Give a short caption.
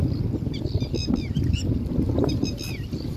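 Wind rumbling on the microphone.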